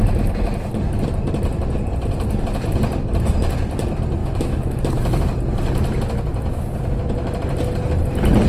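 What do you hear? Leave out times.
Inside a Citybus double-decker bus on the move, heard from the upper deck.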